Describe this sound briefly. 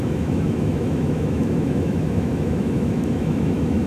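Airbus A320 cabin noise in flight: the engines and the airflow over the fuselage make a steady, low rumble that does not change.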